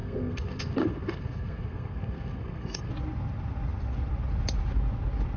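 Small handling sounds of electrical wires and a hand tool being worked: one sharp click about half a second in and a couple of fainter clicks later, as the wire ends are stripped and clamped into a lever-type wire connector, over a low steady background hum.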